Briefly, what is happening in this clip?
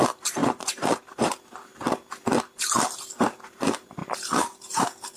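Hard clear ice being bitten and chewed close to the microphone.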